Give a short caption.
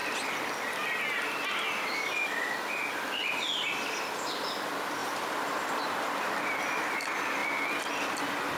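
Small birds chirping in bursts over a steady outdoor background hiss.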